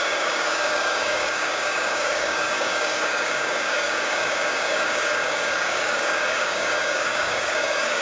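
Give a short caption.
Handheld hot-air dryer switched on to dry fresh paint-pen ink. Its motor whine rises as it spins up.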